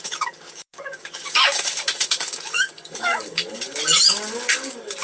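Plastic wrapper of a polvoron packet crinkling and crackling as it is torn open by hand, with sharp crackles about one and a half seconds in and again just past four seconds. A soft, wavering low-pitched sound runs in the background from about three seconds in.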